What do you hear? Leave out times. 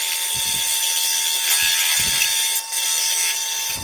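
Benchtop drill press running with its steady motor hum, the bit boring into a plywood block.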